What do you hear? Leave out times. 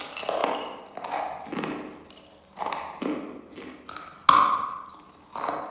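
Dry chalk being bitten and chewed: sharp cracks as pieces snap off between the teeth, with gritty crunching between them, coming irregularly throughout.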